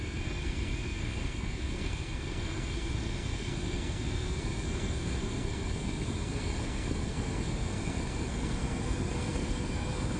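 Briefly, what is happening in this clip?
Steady rush of airstream and jet engine noise aboard a Blue Angels F/A-18 Hornet in formation flight, picked up by a camera mounted on the outside of the jet.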